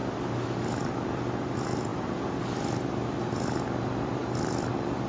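Sleeping kitten purring steadily, a low continuous rumble that sounds like snoring, with a faint high hiss about once a second.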